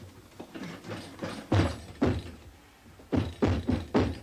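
Lump of sumi ink dough, soot mixed with nikawa animal glue, being kneaded and worked by hand. It gives a series of dull thuds and slaps, about eight, irregularly spaced, with a short pause in the middle.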